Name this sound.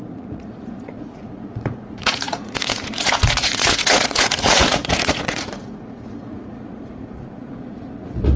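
foil wrapper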